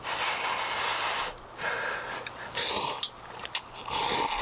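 Someone slurping hot ramen noodles: several noisy slurps of about a second each, with short gaps between.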